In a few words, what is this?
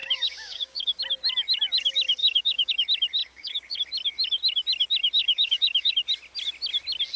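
bird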